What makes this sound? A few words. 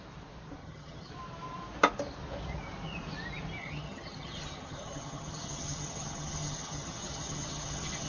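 vacuum release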